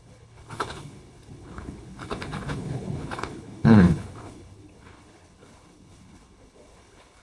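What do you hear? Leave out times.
Chewing on ridged potato chips.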